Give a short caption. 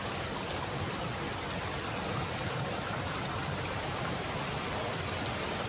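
Steady rush of the River Trevillet's running water.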